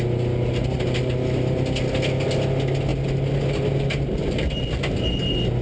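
Subaru rally car at speed on gravel, heard from inside the cabin: the engine runs with a steady note that dips briefly about four and a half seconds in, while loose stones tick and clatter against the car's body.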